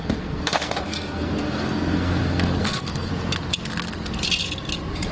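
Hands crushing a samosa and boiled potatoes on a steel plate, then crisp gathiya scattered over them: a run of crackles and light clicks over a steady low hum.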